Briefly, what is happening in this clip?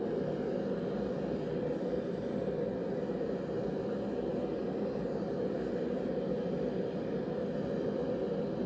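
Knife-making forge running steadily while blades heat in it for annealing: a loud, even rushing noise of flame and air that does not change.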